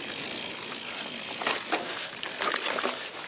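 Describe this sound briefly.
Mountain bike descending dry dirt singletrack: a steady noise of tyres running over the dirt, broken by frequent sharp rattles and knocks as the bike hits bumps.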